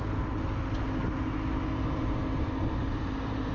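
Backhoe loader's diesel engine running steadily as the machine digs soil with its rear bucket.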